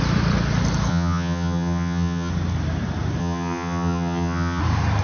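An engine running steadily, a low hum with hiss that doesn't change.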